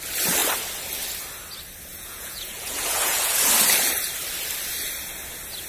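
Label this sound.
sea waves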